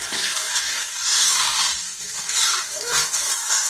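Small plastic jewelry bags rustling and crinkling as they are handled, in uneven swells, with one sharp click about three seconds in.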